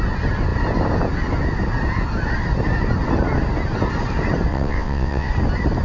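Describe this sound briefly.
A flock of geese calling, many overlapping honks and yelps in a steady chatter over low background noise.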